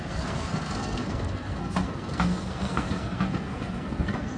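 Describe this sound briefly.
English Electric Class 37 diesel locomotive's V12 engine under load, working hard with thrash as it pulls its train away, a high whistle above the engine note.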